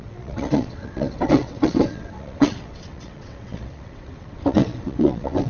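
Passenger train running with its wheels clacking over rail joints: irregular groups of sharp knocks over a low steady rumble, with a quieter stretch in the middle.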